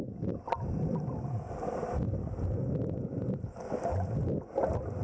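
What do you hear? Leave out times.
Underwater water noise: a steady rushing and gurgling of water against the camera as it moves through the sea, with a few clicks and knocks.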